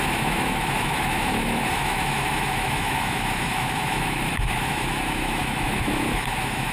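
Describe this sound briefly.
KTM 525 EXC enduro motorcycle's single-cylinder four-stroke engine running on the move, its revs rising and falling with throttle and gear changes, over a steady rush of wind.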